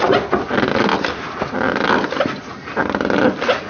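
Hands gripping and twisting a spin-on oil filter up tight, with irregular rubbing and scraping, clicks, and a few short throaty sounds around the middle.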